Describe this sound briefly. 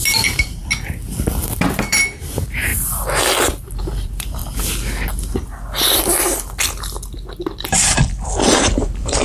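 Close-miked eating sounds of a person biting and chewing spicy pork curry: irregular wet chews and smacks.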